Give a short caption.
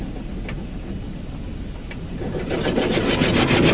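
Gantry-type automatic car wash heard from inside the car. After a fairly quiet start with a few small clicks.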